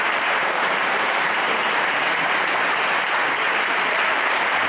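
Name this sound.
applause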